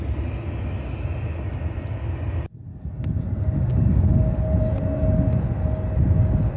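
Private jet's engines running at a distance, a steady whine over a low rumble. The sound drops out abruptly about two and a half seconds in, then the whine comes back clearer and holds steady.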